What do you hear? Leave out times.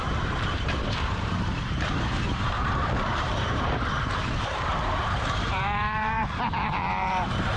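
Steady, loud rumbling ride noise with two human shouts over it.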